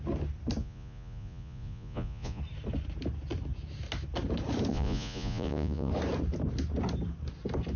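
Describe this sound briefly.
Sheets of sandpaper scraping and rustling as they slide into the plastic pockets of an accordion file folder, with crinkles and small clicks from the folder's dividers. It comes in three spells of handling with quieter gaps between.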